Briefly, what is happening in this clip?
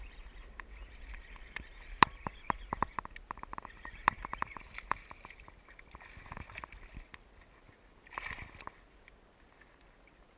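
A hooked bass splashing at the water's surface beside a kayak.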